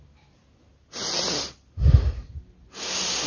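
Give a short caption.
A woman sniffing and breathing hard through her nose again and again.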